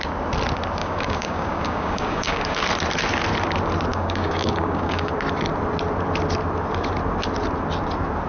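Foil snack sachets and their foil outer bag crinkling and crackling as they are handled and pulled out, sharp crackles densest about two and a half seconds in. A steady low rumble runs underneath.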